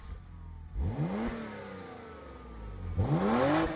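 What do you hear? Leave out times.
Porsche Macan Turbo's twin-turbo V6 at the exhaust tips, free-revved while standing still: about six sharp throttle blips, each rising quickly and falling slowly back toward idle, with a few short sharp cracks as the revs drop.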